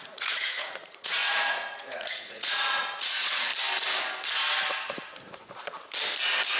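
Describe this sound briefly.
APS Shark gel blaster pistol firing in quick runs of shots, with the clatter of its mechanism and gels hitting metal targets.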